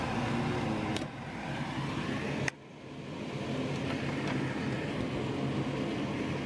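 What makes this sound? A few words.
extractor fan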